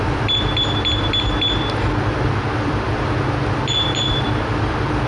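Two-way motorcycle anti-theft alarm beeping in answer to its key-fob remote: about five quick high beeps in just over a second, then two more a few seconds later, as the alarm is set and released.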